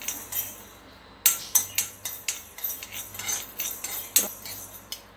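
Metal spoon scraping and clinking against an iron kadai as mustard and fenugreek seeds are stirred and dry-roasted without oil. It comes as irregular scrapes and taps, with a short pause about half a second in.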